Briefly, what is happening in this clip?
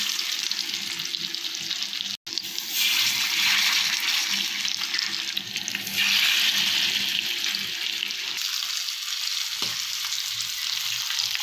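Marinated Indian mackerel (bangda) frying in oil on a hot iron tava.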